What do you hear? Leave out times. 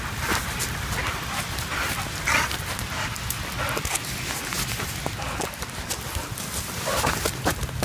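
A puppy making a few short high whines or yips among scattered clicks and taps.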